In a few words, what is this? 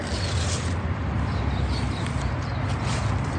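footsteps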